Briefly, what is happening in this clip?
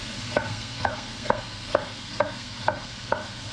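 Chef's knife dicing a white onion on a cutting board: runs of quick, crisp chops with short pauses between them. Under them, pork sizzling steadily as it browns in the pot.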